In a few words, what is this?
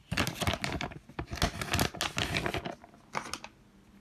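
plastic packet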